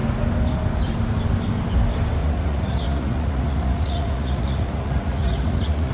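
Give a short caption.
Steady low rumble and hum of a large vehicle engine running nearby.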